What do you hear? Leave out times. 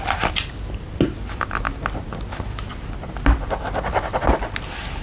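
Small paper notebook handled up close: pages flipped and rustling, with scattered sharp taps and scratches against it.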